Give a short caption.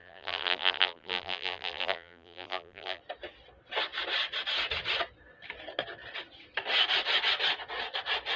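Hand sanding with a folded piece of sandpaper along the edges of a bent wooden frame, breaking its sharp edges.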